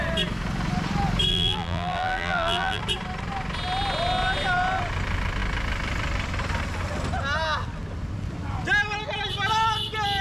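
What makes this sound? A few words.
vehicle horn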